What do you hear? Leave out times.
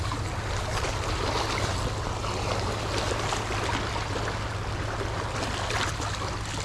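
Sea water washing and lapping in slow surges, over a steady low hum.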